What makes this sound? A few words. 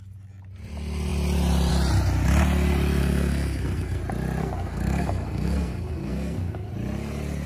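ATV engine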